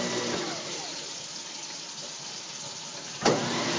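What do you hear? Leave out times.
Water running into the sink.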